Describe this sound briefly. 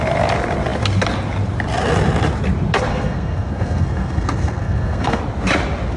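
Skateboard wheels rolling over concrete with a steady rumble, broken by many sharp clacks of the board popping, landing and striking stone ledges, and the trucks grinding along ledge edges.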